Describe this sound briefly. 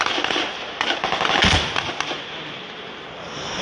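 Gunfire: rapid strings of small-arms shots.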